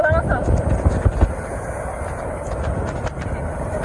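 Steady wind and road noise on a moving motorcycle on a wet road, with irregular knocks from the wind buffeting the microphone. A woman's voice is heard briefly at the start.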